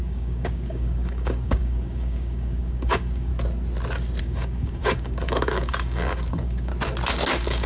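Trading cards and their packaging being handled: scattered light clicks and rustles, then louder crinkling and tearing of a pack wrapper from about five and a half to seven and a half seconds in.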